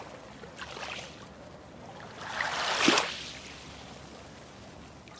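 Water lapping and splashing, with a louder wash of water about two and a half seconds in.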